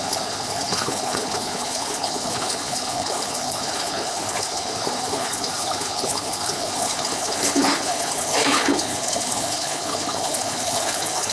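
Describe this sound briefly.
Aquarium water trickling and splashing steadily over a low steady hum.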